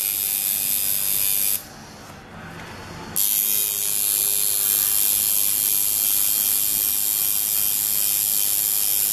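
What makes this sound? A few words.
tattoo machine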